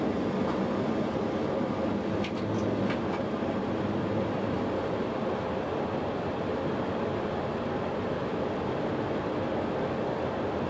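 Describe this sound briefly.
Boeing 737 engine noise during an engine start: a steady rumble and rush that comes in suddenly.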